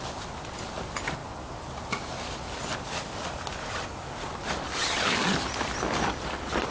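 Handling noise from a fabric cover and its straps on a car roof rack: scattered small clicks and rustles, with one longer rustle of fabric about five seconds in.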